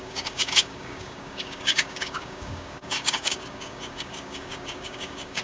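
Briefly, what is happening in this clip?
Light clicks and scrapes of hard plastic parts being handled and fitted together: a washer drain pump and its plastic housing.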